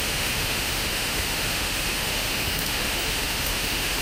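Steady hiss of a microphone's background noise, unchanging throughout, with no distinct sound.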